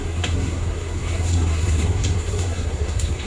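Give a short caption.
Steamed mud crab being eaten by hand: a few sharp cracks and clicks of shell breaking.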